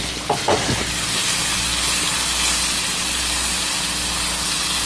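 Onion and butter sizzling in a frying pan while a spoonful of wheat flour is stirred in with a spatula, the start of a roux for a sauce. It is a steady sizzle, with two brief louder sounds about half a second in.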